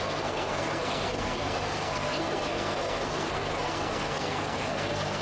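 Aquarium aeration and filtration running: steady bubbling and running water, with a low, steady pump hum underneath.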